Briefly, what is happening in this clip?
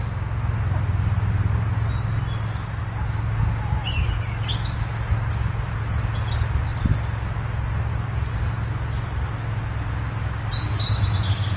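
Several songbirds singing, with short high chirps and trills scattered throughout.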